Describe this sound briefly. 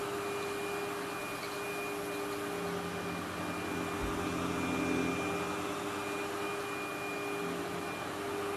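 SEBO Automatic upright vacuum cleaner running continuously with a steady high whine, pushed back and forth over a carpet mat.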